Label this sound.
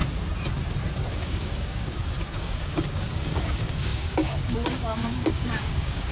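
spatula on griddle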